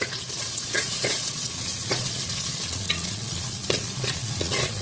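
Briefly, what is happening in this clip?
Sliced shallots sizzling in hot oil in a clay pot, a steady frying hiss. A spatula stirs them.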